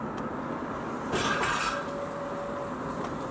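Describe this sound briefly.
Mazda RX-8's twin-rotor rotary engine pulling the car along, heard from inside the cabin: a steady engine tone that rises and falls a little with the revs, over road noise.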